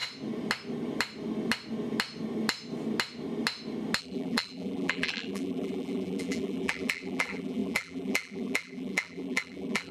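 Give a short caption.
Blacksmith's hammer striking a red-hot iron ring on the anvil horn, shaping the ring of a bottle opener.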